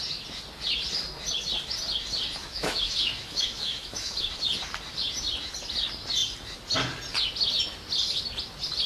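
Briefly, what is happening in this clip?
Many small birds chirping and twittering without a break.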